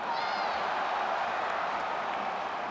Soundscapes > Other
CRWDReac-SOCCER Millerntor Stadium Crowd Reaction Mood Waves 01 PHILIPP FEIT FCSP 29.546 Sound Of Sankt Pauli
Authentic live recording from FC St. Pauli’s Millerntor Stadium, capturing the natural ebb and flow of 29,546 fans as they react to the unfolding match.
Crowd, Football, Millerntor, Mood, Reaction, SanktPauli, Soccer, Stadium